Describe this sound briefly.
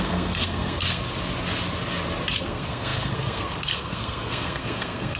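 Metal spatula scraping and clanking against a large steel wok as a heap of fried rice is stir-fried.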